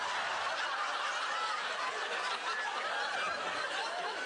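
Studio audience laughing, a steady wave of many voices that eases off a little near the end.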